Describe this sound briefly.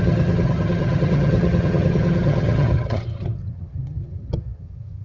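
BMW R1200GS boxer-twin engine running at low speed.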